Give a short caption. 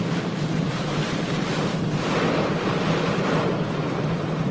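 Heavy monsoon rain beating on a moving car's windshield and roof, heard from inside the cabin, over a steady low hum of the engine and tyres on the wet road.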